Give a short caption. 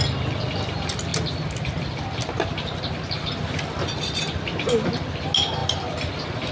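Light clinks and taps of spoons on ceramic plates and hands handling food during a meal.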